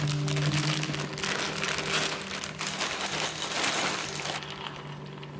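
Plastic cereal-bag liner crinkling in the hands, then small ring-shaped cereal pouring out of it and pattering into a ceramic bowl. The sound thins out about four and a half seconds in.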